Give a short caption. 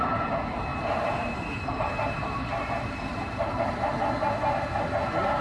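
Model freight train of tank cars rolling along layout track.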